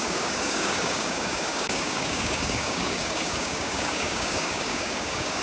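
River water flowing: a steady, even rushing.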